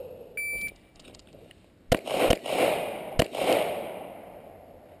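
A shot timer beeps once, then a 9mm competition pistol fires three shots, the first two close together and the third about a second later, each trailing off in a long echo.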